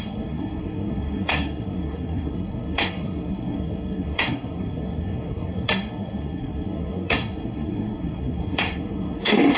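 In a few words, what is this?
metronome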